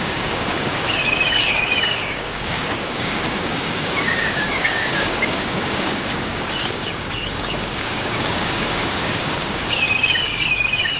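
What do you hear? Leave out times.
Ambient nature recording of birds calling over a steady hiss.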